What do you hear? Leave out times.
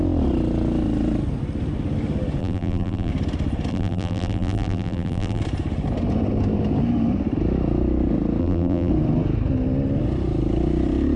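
KTM 350 four-stroke enduro motorcycle engine being ridden hard, its pitch rising and falling constantly as the throttle is opened and closed.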